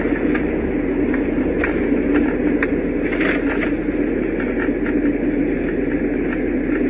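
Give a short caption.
Car driving on a snow-covered road: steady tyre and engine noise, with scattered light ticks.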